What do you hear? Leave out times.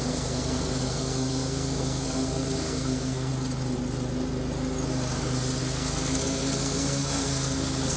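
Briggs & Stratton Extended Life Series engine of an Exmark Quest zero-turn mower running steadily with the cutting blades engaged, mowing grass.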